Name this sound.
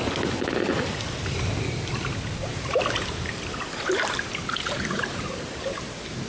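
handling noise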